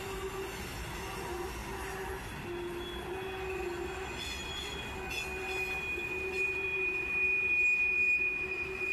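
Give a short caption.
Train rolling past with its wheels squealing against the rails: a steady low tone under shrill squeals.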